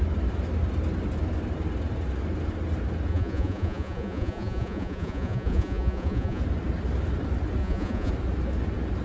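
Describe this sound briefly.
Inside a route bus on the move: a steady low engine drone mixed with road and tyre noise, without breaks.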